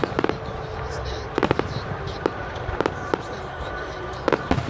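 Aerial firework shells bursting: about a dozen sharp bangs at uneven intervals, several coming in quick clusters of two or three.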